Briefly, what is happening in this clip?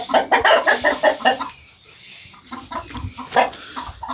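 Chickens clucking in rapid runs of calls, again and again.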